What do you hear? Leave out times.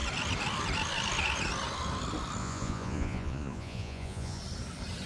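Radio-controlled model car driving.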